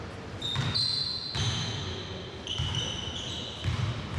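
Basketball game play on a gym court: the ball bouncing, repeated thumps, with high squeaks of sneakers on the floor through the middle.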